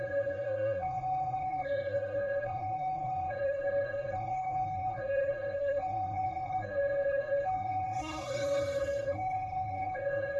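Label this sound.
level crossing alarm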